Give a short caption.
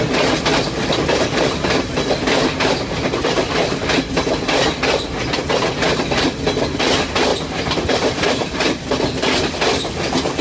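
Diesel passenger train approaching, its engine hum growing louder.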